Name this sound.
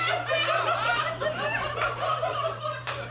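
audience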